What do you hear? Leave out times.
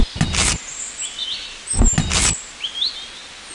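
Several short knocks and scrapes of small hand-held pieces being handled and set down, as the wooden mould is pulled away from a small cast concrete slab and a model transformer is placed on it. Faint bird chirping runs underneath.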